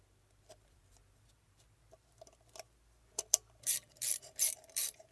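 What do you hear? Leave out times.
Light clicks of a metal cover being handled.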